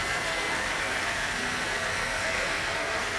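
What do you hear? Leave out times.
Band sawmill running steadily as its blade cuts through a teak log.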